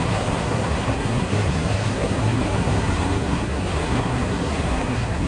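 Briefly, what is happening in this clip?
Norfolk Southern intermodal freight train's flatcars, loaded with highway trailers, rolling steadily past: a continuous rumble of steel wheels on rail with a few faint clicks from the wheels.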